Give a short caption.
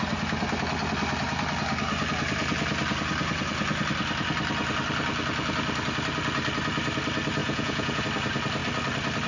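Gasoline tamping rammer (jumping-jack compactor) running steadily, its small engine and ramming foot making a rapid, even pulsing as it compacts loose soil.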